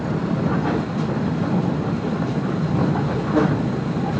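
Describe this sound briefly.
Kashima Rinkai Railway 6000-series diesel railcar running at speed, heard from inside the car: a steady rumble of engine and wheels on the rails, with a few sharper clacks as the wheels pass rail joints.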